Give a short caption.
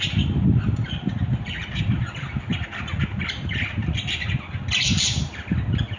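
A flock of budgerigars squawking and chattering in short, harsh calls.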